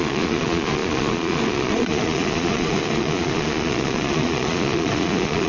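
Waterfall water rushing steadily, a deep, even noise with no break.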